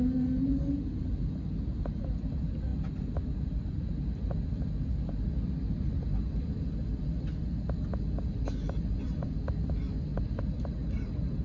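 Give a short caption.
Airbus A320 heard from inside the cabin while rolling on the ground: a steady rumble of the jet engines and wheels, with frequent small knocks from the landing gear over the pavement.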